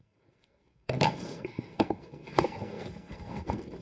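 A cardboard box being opened and handled: its flaps rubbing and scraping, with a few sharp knocks, starting about a second in.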